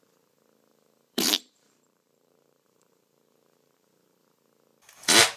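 A domestic cat purring softly and steadily. Two short, loud, rough bursts of noise break in, one about a second in and a louder one near the end.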